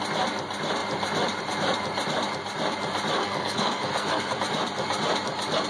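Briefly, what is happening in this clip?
Old Ruston Hornsby stationary diesel engine running steadily, with a rapid, even mechanical clatter from its moving parts.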